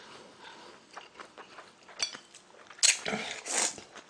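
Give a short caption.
A person slurping instant ramen noodles out of broth.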